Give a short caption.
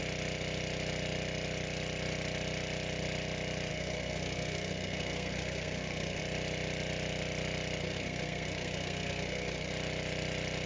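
Small engine-driven portable water pump running steadily at a constant speed while it pumps water. Its note shifts abruptly a few times.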